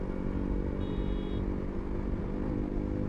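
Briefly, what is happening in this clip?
KTM RC sport bike's single-cylinder engine running hard under way, its note stepping up and down in pitch with the throttle and gear changes. Wind rushes over the helmet microphone.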